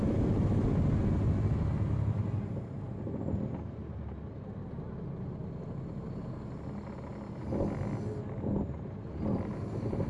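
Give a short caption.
Caterpillar C13 ACERT diesel engine of a NABI transit bus, heard on board with its engine fans off. It runs steadily.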